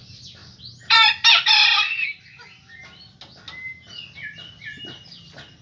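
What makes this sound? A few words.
rooster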